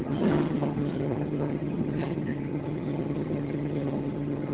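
Suburban electric train running, heard from inside the car: a steady hum over the rumble of the wheels, with one louder knock about half a second in and lighter knocks after.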